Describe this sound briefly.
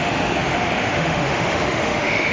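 A pack of go-karts racing, their small engines running together in a steady drone.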